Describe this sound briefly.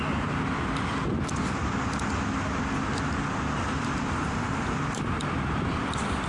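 Steady outdoor city background noise: a continuous traffic rumble and hum.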